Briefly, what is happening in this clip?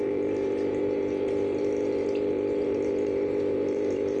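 Small electric aquarium water pump running with a steady hum, with water trickling and splashing around it.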